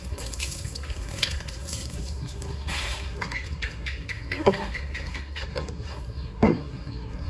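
Water pouring from a cup over a baby monkey's fur and dripping and splashing into a plastic basin, with small wet clicks and two short sharp sounds, one about halfway and one near the end.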